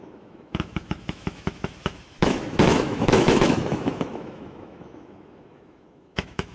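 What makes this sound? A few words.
fireworks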